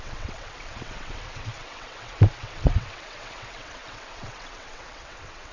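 Running water: a steady, even rushing. Two dull thumps come about half a second apart near the middle.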